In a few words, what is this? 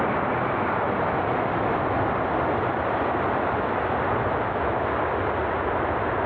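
jet engine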